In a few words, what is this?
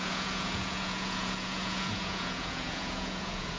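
car engine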